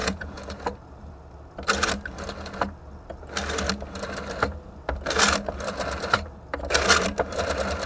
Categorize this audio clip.
Sound effects > Objects / House appliances